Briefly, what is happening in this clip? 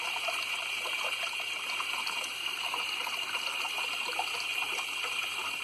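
Steady rush of water inside a Siemens dishwasher as it runs its cycle with water coming in past a newly fitted flow-rate sensor.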